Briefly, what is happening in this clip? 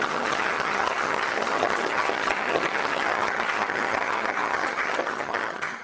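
Audience applauding.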